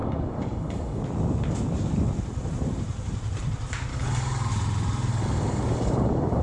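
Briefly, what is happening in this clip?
Motorcycle riding along with its engine running and a steady rumble of wind on the helmet-mounted camera's microphone.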